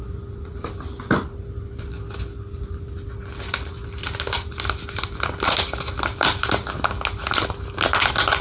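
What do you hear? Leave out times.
A sealed tobacco pouch being torn and handled open.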